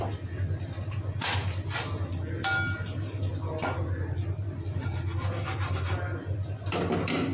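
Clattering metal knocks of a nonstick frying pan being handled on a steel gas stove: lifted off the burner grate, then set back down with a few quick knocks near the end, with some scraping in between.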